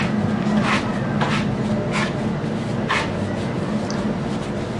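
Fingers rubbing and raking a flour-and-sugar mix as water is worked in to form crumbs: faint, soft scratchy rustles at irregular intervals, roughly one a second.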